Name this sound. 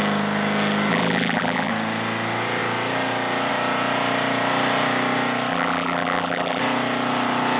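truck engine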